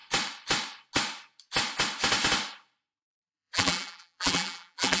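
King Arms M4 airsoft electric gun firing on semi-automatic from an 11.1 V LiPo battery: about a dozen sharp shots, unevenly spaced, with a pause of about a second past the middle. Some trigger pulls fire twice, a double-fire fault on semi that happens with the 11.1 V battery but not with a 7.4 V one.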